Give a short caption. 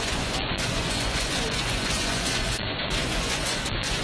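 Hail and rain falling steadily onto paving, heard as a dense, even hiss of many small hits.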